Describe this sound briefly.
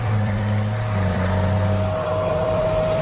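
Stryker eight-wheeled armored vehicle's diesel engine running steadily as it drives at speed.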